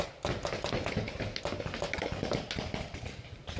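A rapid, uneven string of sharp cracks and knocks, about three to four a second, for roughly three seconds, then thinning out near the end.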